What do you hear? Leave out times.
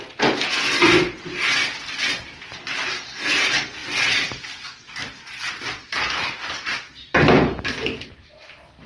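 Irregular rubbing and scraping sounds, on and off.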